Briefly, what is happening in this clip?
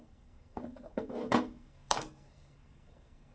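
Metal parts of an air stapler clicking and knocking as it is reassembled by hand with a hex key.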